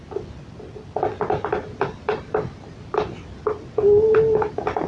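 Slime and plastic tubs being handled: a string of short taps and sticky clicks, with a brief squeaky tone about four seconds in.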